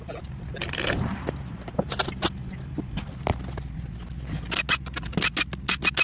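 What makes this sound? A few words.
impact driver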